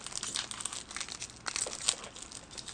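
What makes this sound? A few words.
card pack wrapper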